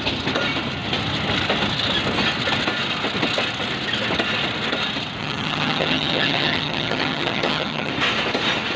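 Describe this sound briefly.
Pakistan Railways PHA-20 diesel locomotive passing close at the head of a passenger train.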